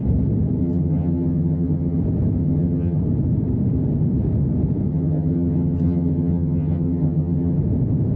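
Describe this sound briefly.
Embraer E175 cabin noise during the climb after takeoff: the GE CF34-8E turbofans at climb power and the airflow make a loud, steady low rumble with a hum in it.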